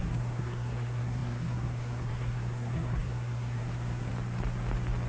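Background noise of an old film soundtrack: a steady low hum under even hiss, with a few faint scattered clicks.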